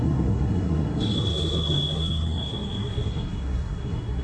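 Steady low engine rumble of motor traffic in the background, with a thin, high-pitched squeal starting about a second in and fading out after about two seconds.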